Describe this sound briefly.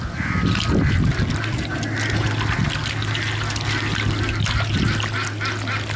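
Ducks quacking on and off.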